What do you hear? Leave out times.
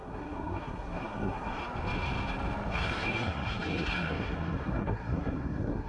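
Engwe Engine Pro e-bike's rear hub motor pulling at full power from a standstill.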